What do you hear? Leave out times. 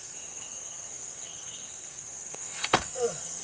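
Insects drone steadily at a high pitch, and a bird repeats a short rising phrase of quick notes several times.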